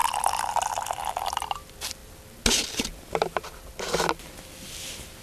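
Water pouring for about two seconds, then three short knocks.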